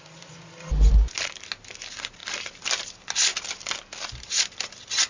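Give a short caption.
Italian slicer knife blade cutting through a sheet of paper in quick strokes, a dense run of sharp crisp slicing and tearing sounds: a paper test of the freshly sharpened edge.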